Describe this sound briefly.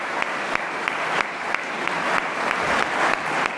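Audience applauding.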